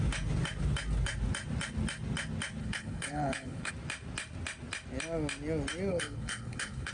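Rapid, evenly spaced metal-on-metal tapping, about four strikes a second: a steel bar chipping hardened body filler off a cast aluminium scooter brake bracket.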